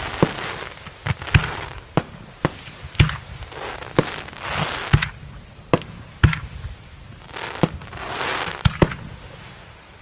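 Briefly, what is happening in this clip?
Professional aerial fireworks display.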